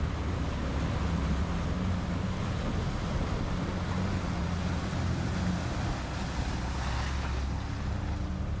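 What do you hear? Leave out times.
Jeep Wrangler TJ engine running as the Jeep drives through a shallow creek and out over gravel.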